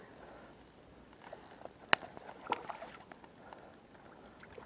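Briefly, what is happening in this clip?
Handling noise from an angler playing and landing a hooked sea bass: about five sharp clicks and knocks from the tackle and from footing on stones, spread out over a faint background.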